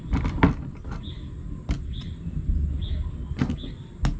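A meat cleaver chopping through cooked mud crabs on a wooden chopping board: about six sharp, separate knocks at uneven intervals.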